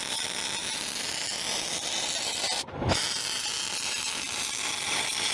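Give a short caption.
MIG welding torch laying a bead on steel plate.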